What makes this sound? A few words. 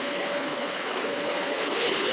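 vacuum cleaner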